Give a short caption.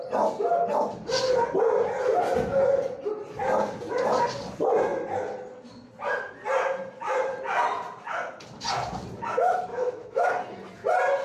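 Many dogs barking over one another without pause in a shelter kennel block.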